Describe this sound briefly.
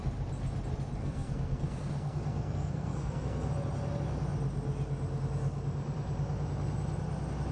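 VDL SB200 bus's diesel engine heard from inside the saloon, pulling hard with a loud steady drone.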